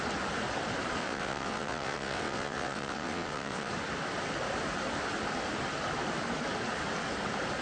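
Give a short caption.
Mountain stream water rushing steadily, an even, unbroken sound of flowing water.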